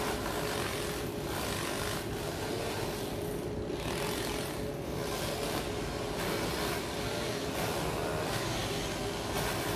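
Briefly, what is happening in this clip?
A steady mechanical hum with a rasping, grinding noise over it that drops out briefly a few times.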